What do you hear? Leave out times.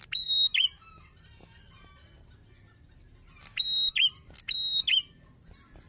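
A caged tailorbird (prenjak) singing.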